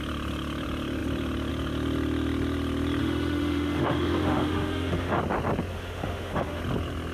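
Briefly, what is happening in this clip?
A vehicle engine running steadily on a rough gravel road, with scattered knocks and rattles from the bumpy ride.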